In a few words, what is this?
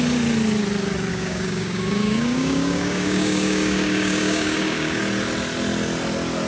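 engine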